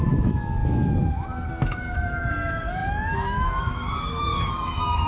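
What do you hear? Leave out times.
Emergency vehicle sirens wailing, several overlapping tones slowly sliding up and down, over a steady low rumble. A few sharp metal clicks come from a wrench being worked on nuts.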